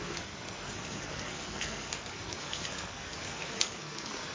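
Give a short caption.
Steady rain falling in a thunderstorm, with many sharp drop hits close to the microphone.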